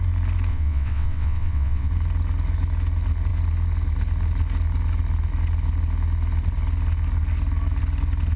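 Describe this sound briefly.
Harley-Davidson Road Glide Custom's V-twin engine running at a steady highway cruise, a constant low rumble with road and air noise over it.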